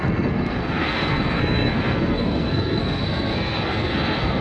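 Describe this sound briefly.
Boeing 747-400's four turbofan jet engines running as the jumbo jet taxis and turns on the runway: a steady jet rumble with a thin high whine.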